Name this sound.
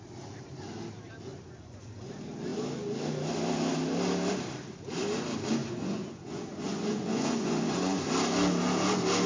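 truck engine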